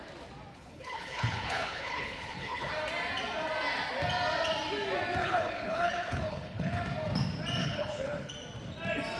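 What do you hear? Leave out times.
Basketball bouncing on a hardwood gym floor during play, with voices of spectators and players calling out and talking throughout.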